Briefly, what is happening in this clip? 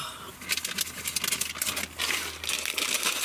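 Plastic packet crinkling and crackling as it is handled and opened, in a rapid irregular run of sharp crackles.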